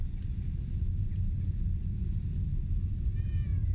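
Jet airliner's engines and its rolling on the runway, heard from inside the cabin over the wing: a steady low rumble.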